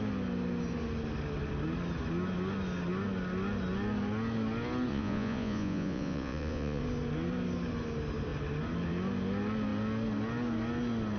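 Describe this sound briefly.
Polaris Switchback Assault snowmobile's two-stroke engine running under way, its pitch rising and falling repeatedly as the throttle is worked.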